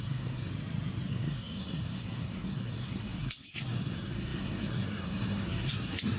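Steady drone of forest insects, holding two high, even tones. About three and a half seconds in comes a brief high chirping call, and near the end four quick high chirps.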